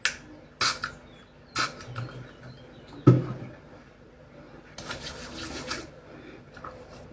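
Sun cream being handled and applied: a few sharp plastic clicks from the tube, a bump, then about a second of soft rubbing as the cream is spread on the skin.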